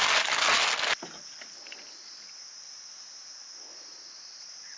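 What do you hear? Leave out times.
Steady, high-pitched chorus of insects droning.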